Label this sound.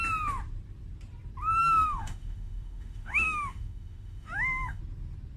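kitten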